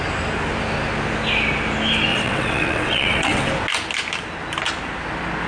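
A plastic plant nursery pot handled and squeezed while a plant is worked out of it for repotting: a few sharp plastic clicks and crackles about halfway through, over steady outdoor background noise.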